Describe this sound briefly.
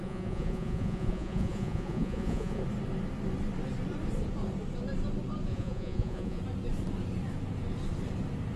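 Inside a MAN NG313 articulated bus under way: the MAN D2866 inline-six diesel running steadily and the ZF 5HP592 automatic gearbox whining, the whine's pitch shifting with road speed.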